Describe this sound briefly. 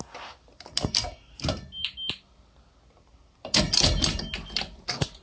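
GE Simon XT alarm panel beeping.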